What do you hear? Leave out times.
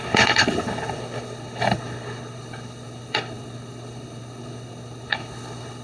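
A few short clicks and knocks from a small plastic fidget toy handled against a tabletop.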